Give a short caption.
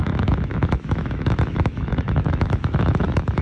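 Aerial fireworks display: a dense, continuous barrage of shell bursts, rapid booms overlapping one another without a pause.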